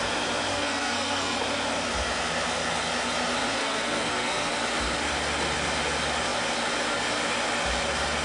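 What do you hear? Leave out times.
Handheld electric hot-air dryer blowing steadily over a freshly varnished decoupage shell pendant to dry the varnish coat.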